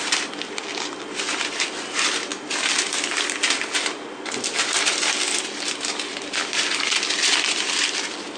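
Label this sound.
plastic bag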